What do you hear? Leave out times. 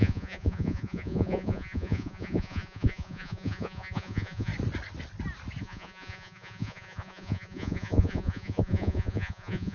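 American bully puppies whimpering and yipping in many short, irregular cries, over a low, uneven rumble.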